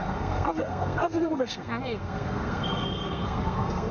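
Steady street traffic noise, with short fragments of voices in the first two seconds.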